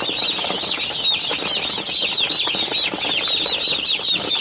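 A crowd of day-old broiler chicks peeping nonstop, many short high falling chirps overlapping into one continuous chorus.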